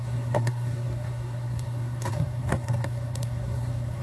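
Irregular computer keyboard clicks, about ten scattered taps, over a steady low hum.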